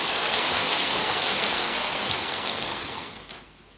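Audience applause, an even patter of many hands clapping that fades out near the end.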